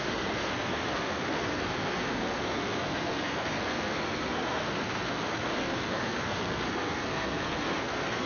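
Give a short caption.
Steady wind rush over the microphone of a camera riding on a Ducati Scrambler motorcycle at highway speed, mixed with the noise of the moving bike.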